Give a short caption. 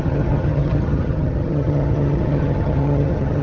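Construction machine's diesel engine running steadily at work, with faint whining tones drifting in pitch above the low hum. The machine is running cold, its hydraulic fluid still thick and the controls slow to respond.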